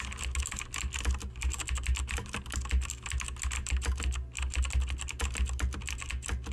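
Fast computer-keyboard typing, a rapid irregular run of key clicks over a low steady hum, stopping abruptly about six and a half seconds in.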